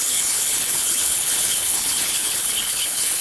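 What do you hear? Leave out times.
Angle grinder with a thin cut-off disc cutting through a bar of O1 high-carbon tool steel: a steady, high-pitched grinding hiss with whining tones that shift a little in pitch.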